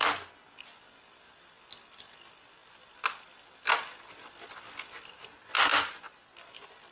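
Sharp, scattered clicks and taps of a small screwdriver and screws against a laptop's plastic casing as screws are set and fastened. The loudest is a pair of clicks in quick succession about five and a half seconds in.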